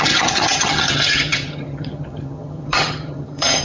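A metal spoon stirring a drink in a glass, with rapid clinking against the glass that stops about one and a half seconds in. Two single sharp clinks follow near the end, the second one ringing briefly.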